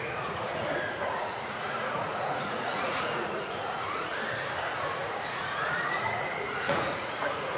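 Several electric RC off-road race cars running together, the high whines of their brushless modified-class motors rising and falling and overlapping as they accelerate and brake. There are a couple of sharp knocks, about three seconds in and near the end.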